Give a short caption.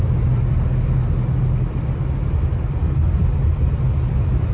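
Steady low road rumble of a car driving, heard from inside the cabin.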